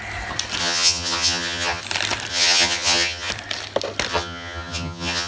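Clear plastic candy packaging crinkling as it is handled and picked at by hand, with irregular crackles throughout.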